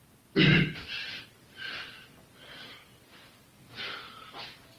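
A man breathing hard after a set of push-ups: a loud gasping breath about half a second in, then a run of heavy breaths about every second.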